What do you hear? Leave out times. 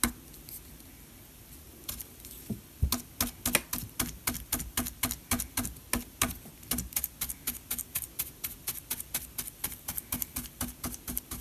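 Paintbrush dabbing paint onto the surface.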